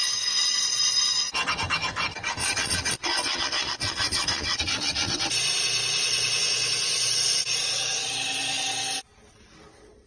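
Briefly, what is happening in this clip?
Metalworking shop sounds in quick succession.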